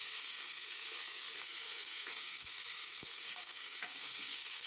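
Chopped onion, tomato, ginger, chilli and garlic sizzling in hot oil in a pressure cooker while being stirred with a wooden spatula: a steady high hiss, with a few light knocks of the spatula against the pot about two to four seconds in.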